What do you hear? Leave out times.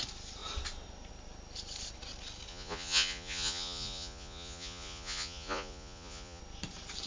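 Cellophane-wrapped trading-card packs being torn open and cards handled.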